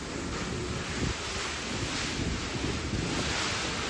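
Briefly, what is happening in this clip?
Wind buffeting the microphone: a steady hiss with irregular low rumbles from the gusts.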